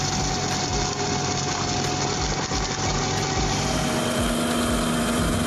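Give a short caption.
Tractor engine running under load, driving a rear-mounted forestry mulcher's toothed rotor through soil and roots: a steady mechanical drone whose engine note shifts in pitch a few times.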